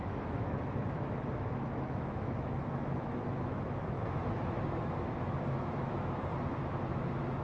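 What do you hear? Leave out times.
Steady running noise of a Montréal Metro Azur rubber-tyred metro car in motion, heard from inside the car, with a constant low hum under it.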